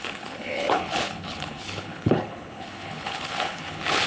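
Plastic wrapping crinkling and rustling as plastic food tubs are unwrapped and handled, with two sharp knocks about a second in and just past two seconds, the second the loudest, and a louder rustle near the end.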